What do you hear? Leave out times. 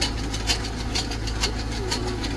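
Tractor engine running steadily, heard from inside the cab.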